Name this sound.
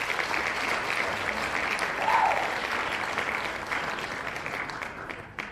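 applause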